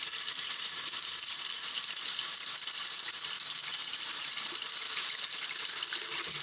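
Bathroom sink faucet turned on, a thin stream of hot water running steadily straight down the drain. The drain, treated with a hair-clog remover, is now taking the water away.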